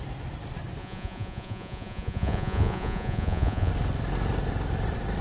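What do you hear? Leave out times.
Motorbike engine running while riding slowly through traffic, with road noise and a strong low rumble.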